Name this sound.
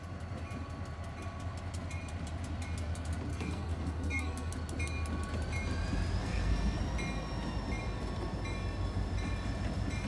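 diesel locomotive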